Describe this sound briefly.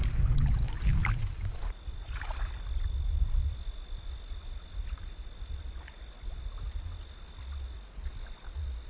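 Canoe paddle strokes.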